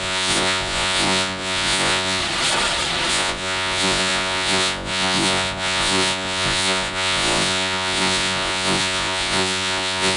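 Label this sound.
drum brushes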